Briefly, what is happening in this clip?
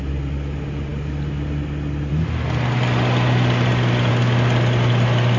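An off-road 4x4 SUV's engine pulling under load as the vehicle climbs a muddy, rutted slope.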